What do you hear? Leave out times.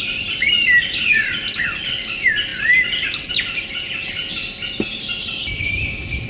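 A chorus of many small songbirds singing at once in a spring swamp forest: dense overlapping chirps, trills and quick sweeping notes.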